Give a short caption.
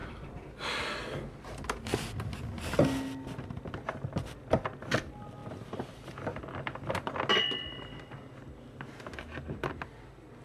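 Handling noise: a run of irregular knocks, clicks and rustles as cables and objects are moved about.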